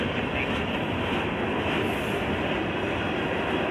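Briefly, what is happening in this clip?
CSX freight train's open-top hopper cars rolling past close by: a steady, loud rumble of steel wheels on rail that neither builds nor fades.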